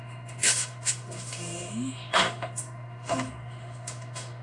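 Scattered sharp clicks and knocks of kitchen handling around a frying pan and an oil bottle, the loudest about two seconds in, over a steady low hum.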